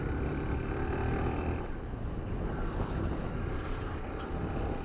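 Motorcycle engine running as the bike cruises along the road, heard from the rider's seat over wind and road noise. Its steady tone is clear for the first couple of seconds, then sinks into an even rumble.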